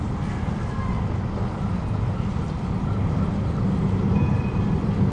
Porto, Rua da Senhora das Verdades - woman cleaning stairs
Oporto, Portugal, 13 October 2010